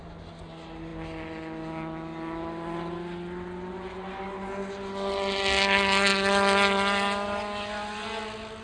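A World Touring Car Championship race car's 1.6-litre turbocharged four-cylinder engine pulling hard through a sequence of bends, its note rising steadily in pitch as it accelerates. It gets louder as the car comes closest, peaking about five and a half to six and a half seconds in, then fades away. The sound cuts off abruptly at the very end.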